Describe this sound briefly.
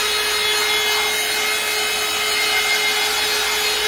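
Small corded handheld electric tool running steadily against a painted wooden surface, an even motor whine with a rubbing hiss over it and no pauses.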